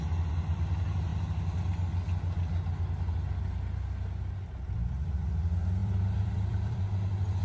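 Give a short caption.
Heavy dump truck's diesel engine running steadily while its hydraulic hoist tips the overloaded bed.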